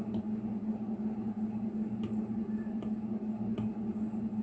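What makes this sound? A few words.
stylus tap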